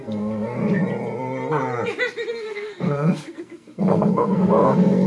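Irish Wolfhound growling and grumbling in long, wavering stretches, with a short break about three seconds in, as a child lies on it: the sound of an annoyed dog.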